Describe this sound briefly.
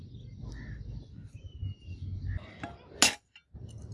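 Aerosol spray-paint can rattling.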